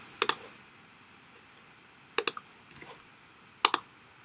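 Computer mouse clicks: about four short clicks, each a quick pair, spaced one to two seconds apart, with near silence between them.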